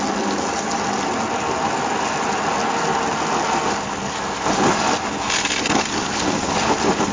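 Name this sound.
water spray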